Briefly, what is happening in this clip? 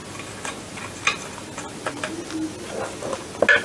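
Small metal engine parts and hand tools being handled on a workbench: a scatter of light clicks and taps.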